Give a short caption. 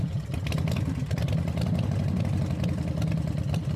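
A vehicle engine starting up.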